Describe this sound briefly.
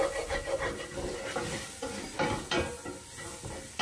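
Wooden spoon stirring vegetables frying in a stainless steel pot over a steady sizzle, with scattered knocks of the spoon against the pot.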